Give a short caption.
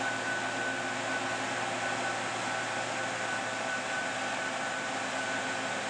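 Big four-wheel-drive diesel farm tractor's engine running steadily at a low, even throttle, with a steady high whine over the engine noise.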